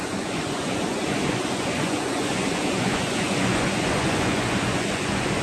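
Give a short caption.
Storm wind and heavy seas rushing against a ship heading into the waves.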